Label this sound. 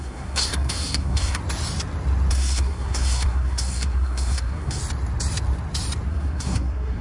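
spray paint can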